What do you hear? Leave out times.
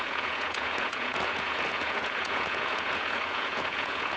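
Steady rushing noise of a bicycle ride along a snow-covered road: wind over the action camera's microphone mixed with tyres rolling on packed snow. It is rougher.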